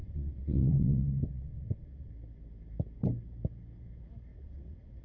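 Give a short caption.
A football being struck at a goalkeeper in training.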